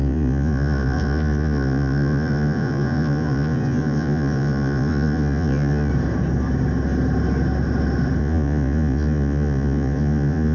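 Steady drone of a jet airliner's engines and rushing airflow, heard inside the cabin. A higher steady whine joins about half a second in.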